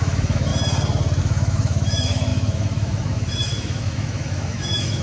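An engine running steadily, a low even rumble throughout, with a short high chirp repeating about every second and a half.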